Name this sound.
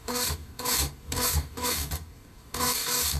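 sewing machine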